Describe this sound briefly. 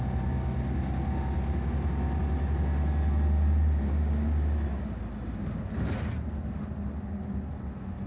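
Diesel bus engine heard from inside the passenger cabin.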